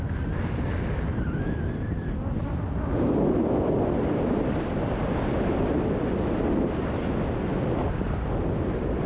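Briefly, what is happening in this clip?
Wind rushing over a GoPro action camera's microphone at speed down a ski slope, a steady low rumble.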